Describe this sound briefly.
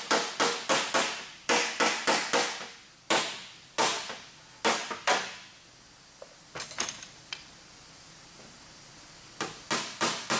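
Hand tools working a dented aluminium fender panel.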